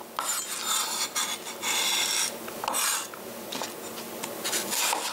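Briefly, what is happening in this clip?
Chef's knife dicing a yellow onion on a wooden cutting board.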